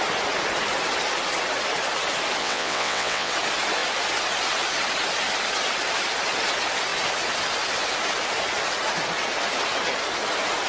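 Muddy flash-flood water rushing steadily across a road: one even, unbroken wash of flowing-water noise.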